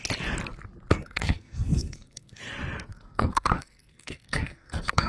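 Close-miked ASMR mouth sounds: irregular wet clicks, licks and breathy smacks right against the microphone.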